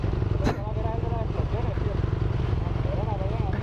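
Motorcycle engine idling steadily, with faint voices in the background.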